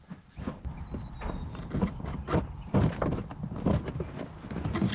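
Wiring harness being pulled by hand through a lubricated rubber firewall grommet: irregular knocks, rubbing and rustling of the cable and its loom against the grommet and the surrounding panels.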